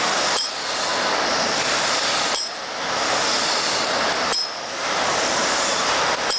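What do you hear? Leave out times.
Automatic wire buckle-forming machine running.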